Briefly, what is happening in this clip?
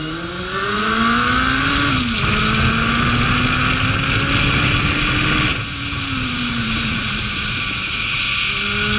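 Kawasaki ZRX1200 inline-four motorcycle engine, heard from the rider's seat, revving up and dropping back over and over as the bike accelerates out of bends, shifts gear and rolls off.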